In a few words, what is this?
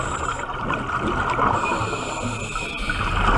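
underwater noise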